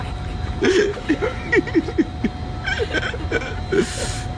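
A man laughing in a string of short chuckles, with a brief hiss near the end.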